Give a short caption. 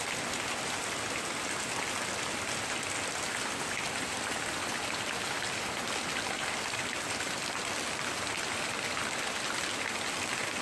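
Steady heavy rain falling on trees and the ground, many single drops ticking through the even hiss.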